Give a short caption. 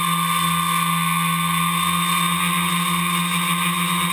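Quadcopter's electric motors and propellers whining steadily at an even pitch, heard from the camera mounted on the craft.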